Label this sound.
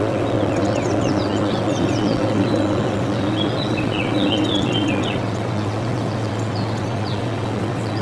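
bird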